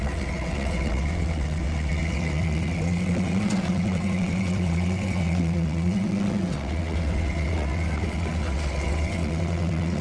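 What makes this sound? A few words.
buggy engine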